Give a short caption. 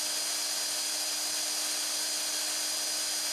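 Festool OF 2200 plunge router running steadily at full speed, an even motor whine with no change in pitch.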